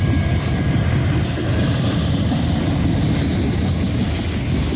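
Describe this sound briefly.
Freight train of enclosed autorack cars rolling past close by: a steady, loud rumble of wheels on rail.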